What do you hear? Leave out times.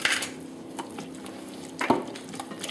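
A few light clinks.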